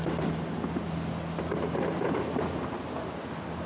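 Distant aerial fireworks going off: a string of booms and crackles, the sharpest about half a second and two seconds in.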